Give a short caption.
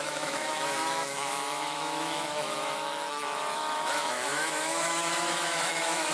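Racing motorcycle engines revving hard, each one rising in pitch through the gears and dropping back at the shifts and into the corners, over and over, with more than one bike heard at once at times.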